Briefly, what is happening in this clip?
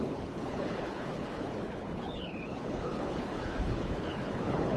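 Underwater water noise heard through an action camera's housing: a steady rushing hiss that swells louder several times, with a few faint ticks.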